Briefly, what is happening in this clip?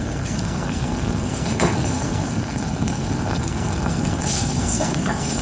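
Chicken pieces frying in a little oil in a stainless steel pot: a steady sizzle, broken by a few sharp clicks.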